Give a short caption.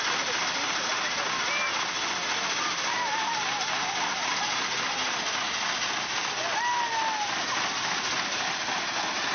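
A 1904 American Extra First Class steam fire engine working under steam: a steady, dense hiss of steam with no let-up.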